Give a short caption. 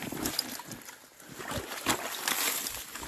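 Footsteps splashing and sloshing through shallow meltwater and slush, a series of irregular splashy steps.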